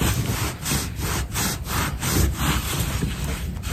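A cloth rubbing dark wax into a paper-decoupaged board, working it in with faint, repeated back-and-forth strokes about three a second.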